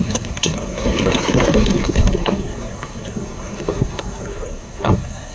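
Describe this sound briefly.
Water sloshing and splashing against a kayak hull, with irregular knocks and thumps as a tuna is handled on board.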